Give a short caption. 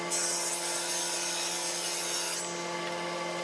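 Electric jointer-planer running with a steady hum, the hiss of its cutterhead coming and going as boards are fed across it in about four passes.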